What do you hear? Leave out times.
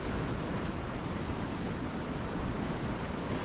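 Whitewater rapids rushing loudly and steadily around a kayak running through them, heard up close from the boat.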